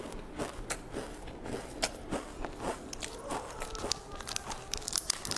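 Snack wrapper being handled and torn open by hand: a run of sharp crinkles and crackles that grows denser near the end.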